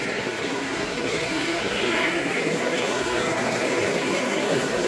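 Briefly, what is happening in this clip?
Three-rail O-gauge model trains running past on the layout track: a steady rolling rumble and hiss of metal wheels on the rails.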